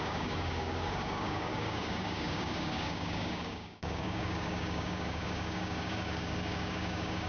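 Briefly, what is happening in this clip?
Twin-turbocharged 572-cubic-inch Chrysler Hemi V8 in a 1968 Dodge Charger running as the car is driven on the street: a steady rumble, with the pitch rising and falling with the revs several times.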